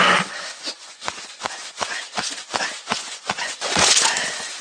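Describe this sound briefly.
A hammer striking rock.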